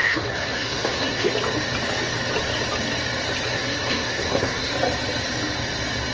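Water running steadily from a tap into a sink, with a few faint small clicks.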